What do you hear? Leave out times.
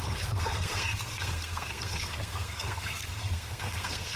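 Choppy water slapping and splashing against a kayak's hull as it is paddled, with a few louder slaps. Wind rumbles on the microphone throughout.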